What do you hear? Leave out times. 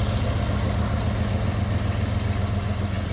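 CSX diesel-electric freight locomotives running with a steady, loud low engine drone as the train moves slowly.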